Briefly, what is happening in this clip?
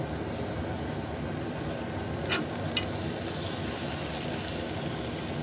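Beaten egg sizzling in an oiled rectangular tamagoyaki pan over a gas flame, a steady frying hiss that swells louder a few times. A few light clicks sound over it.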